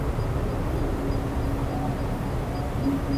福文村, Chihshang Township - Near the station
Near the station, Train arrival and departure, Very hot weather
Zoom H2n MS+ XY